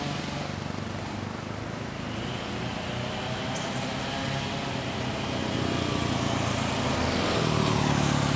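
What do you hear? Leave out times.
Road traffic.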